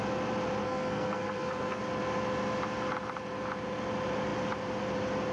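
A fishing boat's engine running steadily, a constant hum with a rushing noise over it and a few faint clicks in the middle; it cuts off suddenly near the end.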